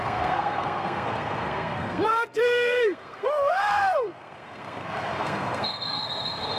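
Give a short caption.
Basketball game in a gym: a ball dribbling on the hardwood floor under steady crowd and player noise.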